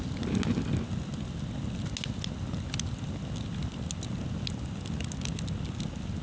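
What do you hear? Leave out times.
Campfire of logs burning in a steel fire ring.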